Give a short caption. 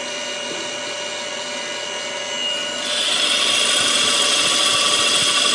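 CNC lathe turning the bore of a cast-aluminium Holset HE351VE turbo compressor housing: the spindle runs steadily with a high whine while the tool cuts.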